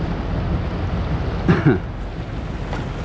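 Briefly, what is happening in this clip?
Steady low wind rumble buffeting the microphone.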